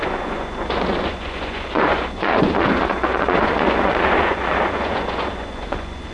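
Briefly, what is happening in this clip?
Battle noise of gunfire and explosions.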